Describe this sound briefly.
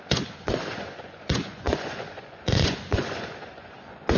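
Multi-shot aerial firework cake firing.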